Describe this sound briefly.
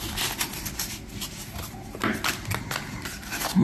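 A large deck of 110 glossy tarot-size cards being shuffled by hand.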